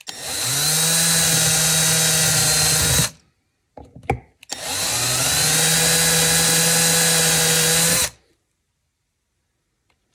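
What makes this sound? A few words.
drill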